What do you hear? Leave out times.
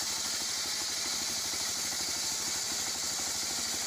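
Diesel engine running steadily, driving the circular saw blade of a homemade mobile sawmill.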